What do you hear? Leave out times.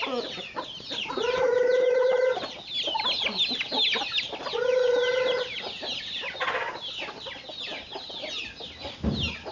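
Free-range domestic chickens calling: a steady stream of quick, high peeping chirps.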